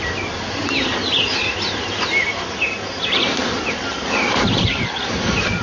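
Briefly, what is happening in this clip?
Birds chirping in short, repeated calls over a steady outdoor background hiss.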